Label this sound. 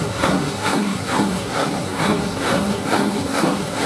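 washing machine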